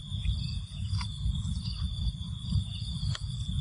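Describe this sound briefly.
Insects buzzing steadily and high, with scattered crackles and snaps of dry leaves and twigs as a baby monkey scrambles over the leaf litter and tree roots.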